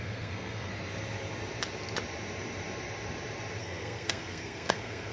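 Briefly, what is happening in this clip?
TIG welding arc on steel from a torch with a manual argon valve, run off a small inverter welder.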